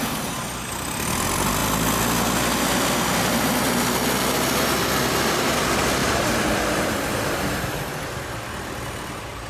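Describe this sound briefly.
JCB backhoe loader's diesel engine working, revving up and easing back several times as the machine moves and pushes soil.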